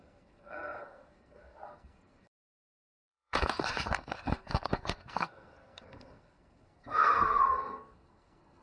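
A burst of rapid crackling clicks lasting about two seconds, right after a second of dead silence. Near the end comes one loud, breathy exhale or sniff.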